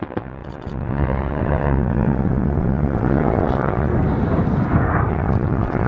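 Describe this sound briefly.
Repeated bursts of rapid automatic gunfire over the steady noise of an AH-1Z Viper attack helicopter.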